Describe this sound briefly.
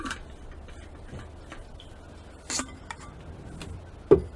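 Handling sounds as a cigarette is picked up and lit: scattered small clicks and rustles.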